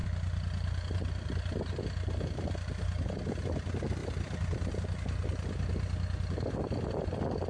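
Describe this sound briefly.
A 60-horsepower tractor's diesel engine running steadily while it drags a rear grader blade through loose, dry soil, with scattered knocks and clatter from the blade and the soil clods.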